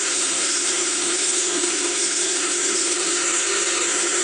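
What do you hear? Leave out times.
Table-mounted router running at full speed with a bearing-guided trim bit, a steady high whine, as the edge of a small pickup cover blank is trimmed against the bearing.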